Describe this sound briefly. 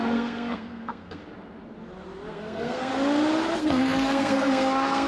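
Hillclimb race cars driven flat out up the road one after another. Each engine note climbs and drops sharply at every gear change, with three loud surges as cars go past.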